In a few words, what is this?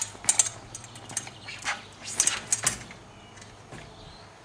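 knocks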